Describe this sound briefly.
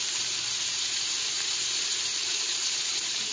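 Sliced onions sizzling steadily in hot oil in a pressure cooker pan while being stirred with a metal spatula, with faint scrapes of the spatula on the pan.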